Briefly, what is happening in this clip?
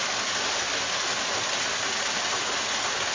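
Small woodland waterfall pouring over rock ledges and splashing into a pool, a steady, unbroken rush of water.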